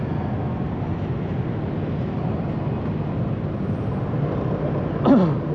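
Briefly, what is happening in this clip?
Dense city motorbike traffic at an intersection: many scooters idling and passing in a steady rumble.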